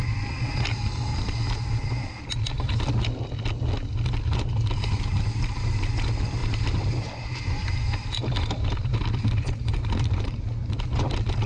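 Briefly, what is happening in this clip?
Mountain bike rolling fast over a dirt trail, heard from a bike-mounted camera: a loud, steady low rumble of wind buffeting the microphone and tyres on the ground, with frequent sharp clicks and knocks as the bike rattles over bumps and roots.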